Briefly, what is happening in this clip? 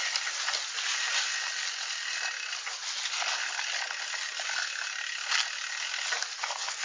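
Mountain bike rolling fast over a dry dirt trail strewn with leaves.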